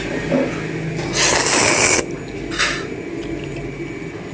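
Noodles slurped off chopsticks: one long, hissing slurp about one and a half seconds in, then a shorter one about a second later.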